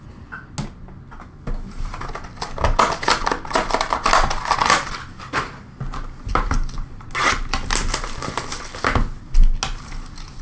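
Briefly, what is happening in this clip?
Trading-card packaging and wrappers crinkling and rustling under hands, with sharp clicks and snaps.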